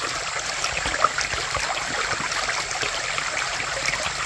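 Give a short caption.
Stream water running steadily, a constant rushing and trickling.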